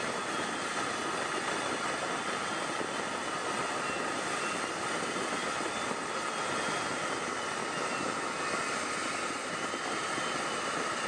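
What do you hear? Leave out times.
Steady in-flight aircraft engine and airflow noise: a constant rush with a steady whine and a fainter tone that wavers slowly up and down.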